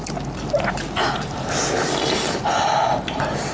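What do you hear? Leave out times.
Close-miked eating sounds: people chewing and biting food, with wet smacking clicks and short noisy bursts of mouth sounds.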